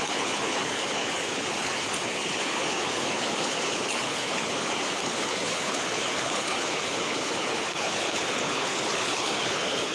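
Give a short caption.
Steady rushing of a swollen, muddy river's current along the bank.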